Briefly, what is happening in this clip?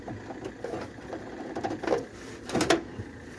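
Scattered taps, knocks and rustles of a thin cable being fed by hand through holes in a van's sheet-metal body panels, coming in irregular clusters.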